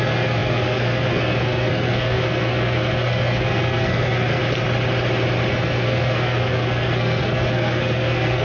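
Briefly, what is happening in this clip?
Steady machine hum with an even hiss behind it.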